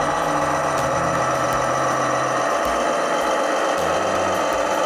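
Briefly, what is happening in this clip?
Radio-controlled Scania fire truck model driving, with a steady diesel-truck engine sound running throughout.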